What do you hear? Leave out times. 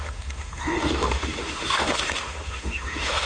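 Irrigation water sloshing and trickling along flooded furrows.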